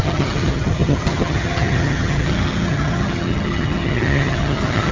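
Road traffic on a busy street: vehicle engines running close by as a steady low rumble, with a few short clicks about a second in.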